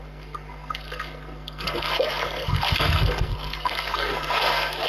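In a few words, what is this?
water splashing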